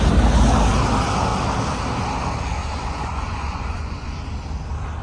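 Rushing noise of a passing vehicle, loudest at the start and fading away steadily over a few seconds.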